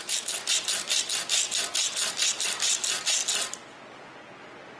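Blender motor carbon brush rubbed back and forth on rough sandpaper: quick rasping strokes, about five a second, stopping about four seconds in. The brush is being sanded down so it no longer sticks in its holder.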